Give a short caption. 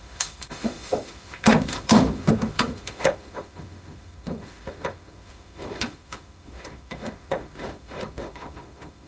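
Fastening caster bolts on a steel tool cart: scattered small clicks and knocks of a hand ratchet and tools.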